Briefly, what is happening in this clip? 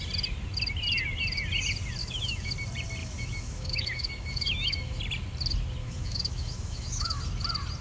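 Outdoor nature ambience: an insect trilling in a steady pulsing rhythm, with many short, quick bird chirps over it and a low steady rumble beneath.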